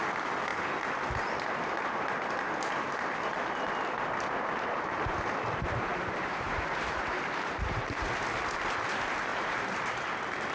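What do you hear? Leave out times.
Large audience applauding steadily.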